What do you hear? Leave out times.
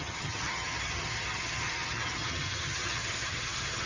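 Steaks and sliced onions sizzling steadily as they fry in oil in a non-stick frying pan, with a few faint taps of a plastic spatula against the pan.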